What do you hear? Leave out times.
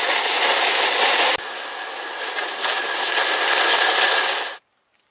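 Gopchang sizzling as it stir-fries on a hot round griddle pan over a gas burner, a loud steady hiss.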